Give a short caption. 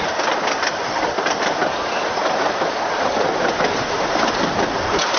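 Isle of Man Steam Railway narrow-gauge train running, heard on board: a steady rumble with the wheels clicking over the rail joints.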